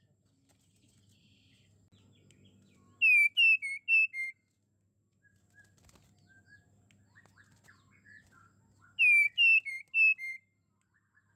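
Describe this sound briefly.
White-rumped shama calling.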